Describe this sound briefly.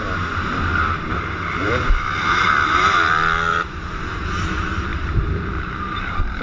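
KTM SX250 two-stroke motocross engine revving hard and easing off again and again, its pitch climbing and dropping with the throttle and gear changes.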